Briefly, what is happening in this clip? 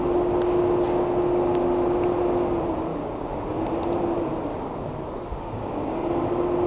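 TIG welding arc on a chrome motorcycle muffler end, welding up a crack: a steady buzzing hum over a hiss.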